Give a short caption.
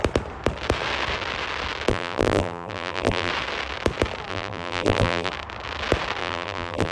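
1.3G display fireworks going off.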